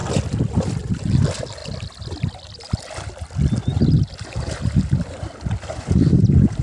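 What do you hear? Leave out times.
Water sloshing and splashing around legs wading through shallow river water.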